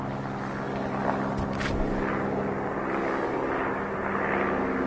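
A steady low drone made of several even tones over a soft hiss, with one light knock about two seconds in.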